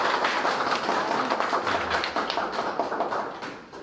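Audience applauding, a dense run of clapping that fades away near the end.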